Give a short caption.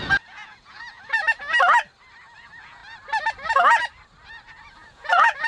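Geese honking.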